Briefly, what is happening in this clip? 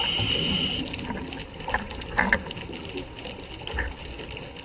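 Scuba regulator breathing underwater.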